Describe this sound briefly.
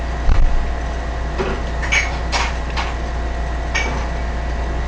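Steady low hum.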